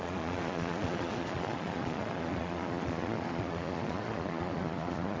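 Steady street noise of a Toden Arakawa Line 8800-series tram running on street track among road traffic: an even noise with no distinct tones.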